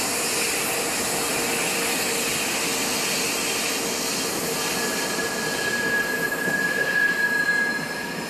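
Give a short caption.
Electric locomotive-hauled passenger trains moving through the station, their steel wheels squealing against the rails. The squeal holds steady shrill tones that change pitch several times over a running rumble.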